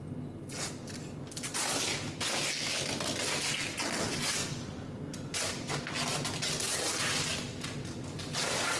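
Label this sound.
adhesive tape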